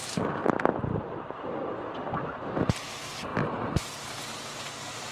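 Water sloshing and splashing as a plastic bag of fish is tipped and emptied into a glass aquarium tank, with a few sharp knocks about a second in, near three seconds and near four seconds.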